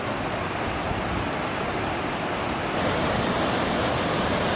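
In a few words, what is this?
waterfall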